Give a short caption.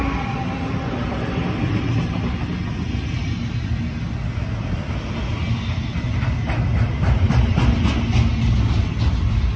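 Container freight wagons rolling past, their wheels making a steady low rumble on the rails.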